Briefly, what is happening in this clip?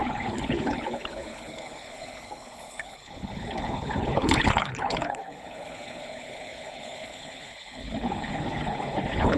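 Scuba diver breathing through a regulator underwater.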